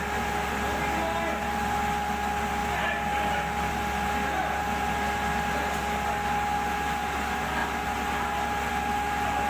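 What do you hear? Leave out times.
Blower of a foundry's fuel-fired crucible furnaces running, a steady drone with a constant high whine and no breaks.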